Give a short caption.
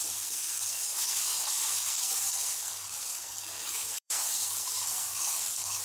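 Tomato purée sizzling in hot oil in a non-stick kadhai as it is stirred in with a wooden spatula, a steady frying hiss that swells with the stirring.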